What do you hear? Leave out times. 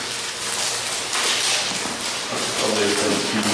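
Paper rustling as the pages of a Bible are leafed through at a pulpit to find a passage.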